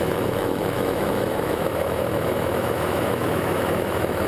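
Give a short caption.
Light helicopter flying close overhead, its rotor and engine running steadily.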